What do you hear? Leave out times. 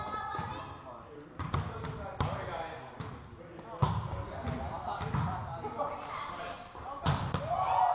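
Indoor volleyball rally: players calling and shouting to each other.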